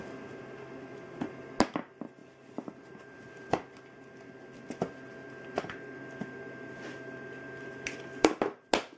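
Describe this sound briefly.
Scattered plastic clicks and knocks as a Panasonic EY6450 cordless drill's clamshell housing is pulled apart and its motor and gearbox assembly handled and set against the wooden floor, with a few sharper knocks in between. A faint steady high tone runs underneath.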